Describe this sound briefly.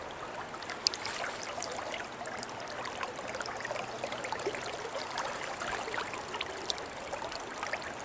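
River water running over a shallow riffle: a steady rush with many small splashes and ticks.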